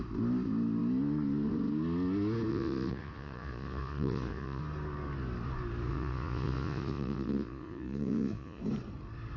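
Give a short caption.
Yamaha YZ250X two-stroke single-cylinder dirt bike engine revving up and down as the rider works the throttle on a muddy trail. The throttle is closed briefly several times along the way, dropping the engine note before it picks up again.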